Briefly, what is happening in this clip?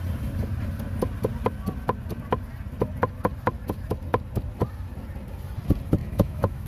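Cleaver chopping grilled pig head meat on a thick round wooden chopping block.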